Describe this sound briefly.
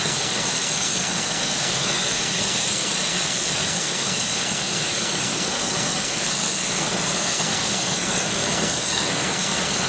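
Airbus EC145 helicopter running on the ground with its rotors turning: a steady turbine whine with a few high, thin tones over a constant rush of engine and rotor noise.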